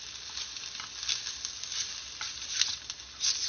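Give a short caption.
Dried sardines sizzling in a frying pan on cooking paper over medium-low heat, with a steady hiss and many small crackles and pops as they are turned over with chopsticks.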